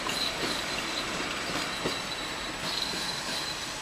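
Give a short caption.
Two coupled diesel locomotives passing close by, their engines and rolling wheels loud.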